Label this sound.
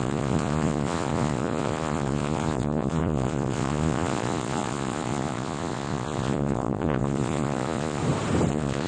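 wind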